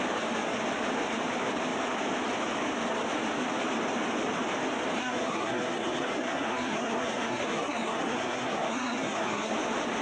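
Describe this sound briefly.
Multipurpose thresher running, a steady, even rushing noise with no clear beat.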